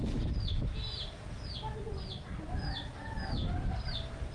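A rooster crowing, starting about two seconds in. Throughout, a short, high, falling chirp repeats about twice a second, and low rumbling bursts come near the start and again late on.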